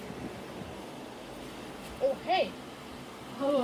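Two short, high-pitched voice calls, each rising and falling in pitch, about halfway through and near the end, from a person voicing a plush-toy character. Between them there is only a faint steady background.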